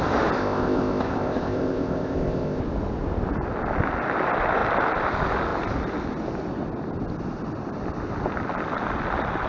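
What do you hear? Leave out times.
Heavy surf breaking and washing up a pebble beach, with wind buffeting the microphone.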